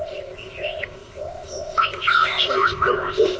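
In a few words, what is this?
birds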